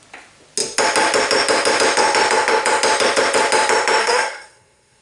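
Rapid mallet blows on a metal cuff bracelet over a steel bracelet mandrel, several taps a second with a steady metallic ring underneath, forming the flat strip into a cuff. The tapping starts about half a second in and stops near the end.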